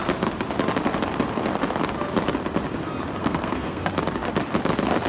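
Aerial fireworks bursting in rapid succession: a dense crackle of many sharp pops.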